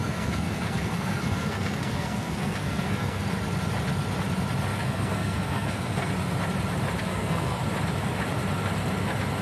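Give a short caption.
Combine harvester's diesel engine idling steadily, with a thin steady whine over the low running sound.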